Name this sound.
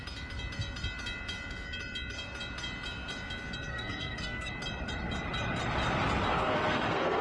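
train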